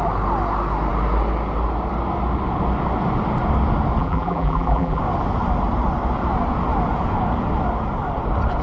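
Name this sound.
siren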